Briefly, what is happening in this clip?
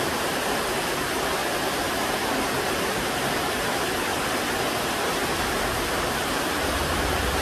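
Heavy rain falling steadily, an even hiss.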